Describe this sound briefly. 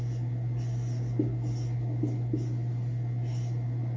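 Marker pen writing on a whiteboard: faint, scattered pen strokes over a steady low hum.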